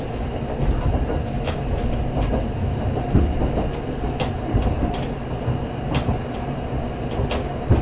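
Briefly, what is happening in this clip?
Onboard sound of a Hakodate City Transportation Bureau 3000-series inverter-controlled streetcar pulling away.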